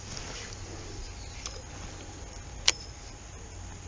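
Baitcasting rod and reel being worked through a retrieve: faint handling and reel noise over a steady low rumble of wind on the microphone, with a small click and then one sharp click about three quarters of the way through.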